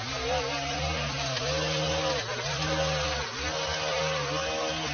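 Small petrol engine of lawn equipment running steadily, its pitch dipping briefly and recovering again and again as it takes load.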